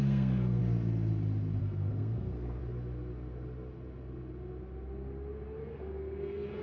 West Kingsdown, UK - World Super Bikes 2000 ... superbikes ...
World Super Bikes warm up ... Brands Hatch ... Dingle Dell ... one point stereo mic to mini-disk ...
Longfield, UK, 15 October 2000